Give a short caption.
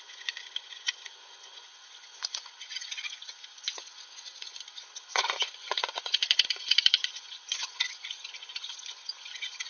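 Kitchen tap running into a stainless steel sink while the plastic parts of a Drinkwell cat water fountain are scrubbed with a brush, rinsed and handled, with frequent clicks, knocks and brushing sounds.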